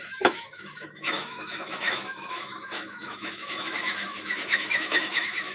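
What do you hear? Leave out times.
Hand tool rasping on a thin strip of wood as it is trimmed to shape.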